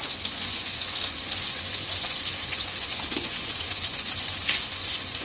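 Olive oil sizzling in a pan around chopped garlic, red pepper flakes and a melting pat of butter, a steady even hiss as the sauce base cooks.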